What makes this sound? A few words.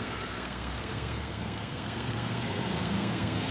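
engine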